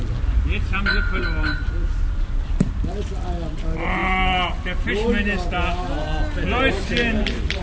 erkrath, leo heinen platz - boule spiel
tägliches, morgendliches spielritual einer gemeinschaft älterer menschen - aufnahme im frühjahr 07
project: :resonanzen - neanderland soundmap nrw: social ambiences/ listen to the people - in & outdoor nearfield recordings
leo heinen platz, boule platz, 18 April 2008, 13:39